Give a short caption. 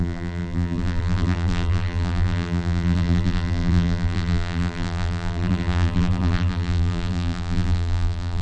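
Wind buffeting a GoPro's microphone on a moving bicycle, a steady low rumble.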